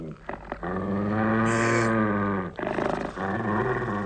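The wolf's loud snoring, performed as deep growling rasps: one long snore about a second in, and another starting near the end.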